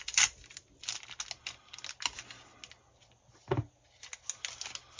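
Small clear plastic bag crinkling as it is pulled open by hand, a run of quick crackles.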